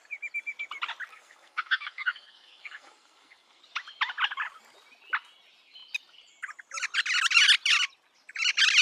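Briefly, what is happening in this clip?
Rosellas calling.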